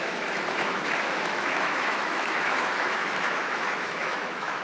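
Audience applauding, faint, swelling after about a second and fading toward the end.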